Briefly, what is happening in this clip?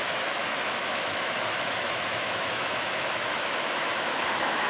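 Steady rushing outdoor background noise with no clear tone.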